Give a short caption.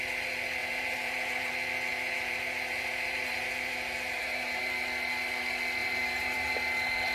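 Ultimate Speed electric oil extractor pump running with a steady whine as it sucks engine oil up through the dipstick tube; its tone shows it is picking up oil well.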